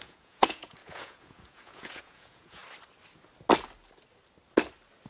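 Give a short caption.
Axe chopping wood.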